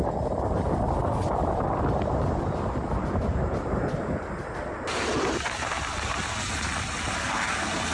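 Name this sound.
wind noise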